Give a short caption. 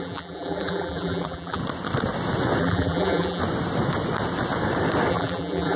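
Lock pick and tension wrench working the five brass pin tumblers of a 70 mm Chateau C870 padlock: faint scraping and rustling, with about ten sharp little clicks at irregular intervals.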